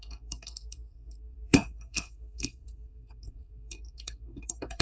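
Small sharp clicks, scattered irregularly, as press-fit camera flex-cable connectors on a Samsung Galaxy S21 main board are popped off with a plastic pry pick. The loudest click comes about two seconds in.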